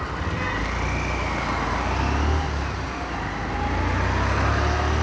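Motorcycle engine running at low speed while riding, over wind and road noise, with other traffic around. The engine drone grows louder about four seconds in.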